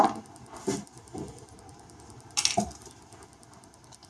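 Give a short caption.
Scattered small clicks and taps of a screwdriver and small probe parts being handled while the stator of a solid-state CPMAS NMR probe is unscrewed and its ring and tubes are lifted off. About a dozen sharp clicks come at irregular intervals.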